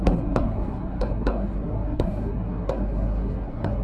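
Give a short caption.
Marker pen writing on a whiteboard: faint scratching strokes with irregular light ticks as the letters are drawn.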